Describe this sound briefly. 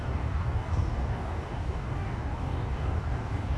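Steady low outdoor rumble with small birds chirping briefly a few times, in short high clusters.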